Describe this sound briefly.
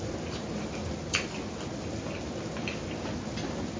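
A fork clicking against a serving platter and fingers handling king crab legs while picking out the meat: scattered light clicks.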